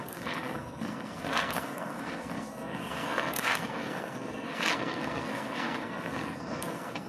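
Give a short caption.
Oxy-acetylene welding torch flame hissing steadily while heating and tack-welding a copper sheet butt joint, with a few brief louder crackles.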